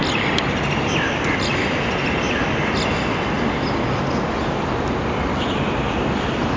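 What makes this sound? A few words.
birds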